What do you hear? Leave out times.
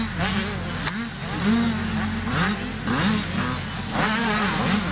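Several motocross bike engines revving and running at once, their pitch constantly rising and falling as the bikes race on the track.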